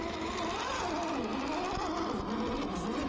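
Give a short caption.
Electric motor and geared drivetrain of an Axial SCX10 III 1:10 scale RC rock crawler whining, the pitch rising and falling with the throttle as it crawls up a rocky slope.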